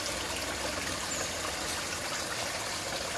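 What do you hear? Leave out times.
Small shallow creek trickling steadily over stones, with a few brief faint high chirps.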